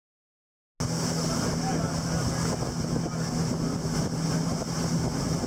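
Motorboat under way: its engine runs with a steady low hum while water rushes past the hull and wind buffets the microphone. The sound cuts in abruptly about half a second in.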